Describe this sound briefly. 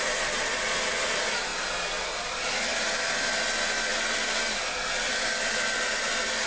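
Hand-held hair dryer running continuously.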